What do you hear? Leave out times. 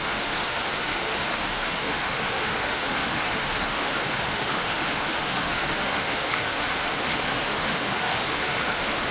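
Steady rain falling, an even hiss with no single drops or other sounds standing out.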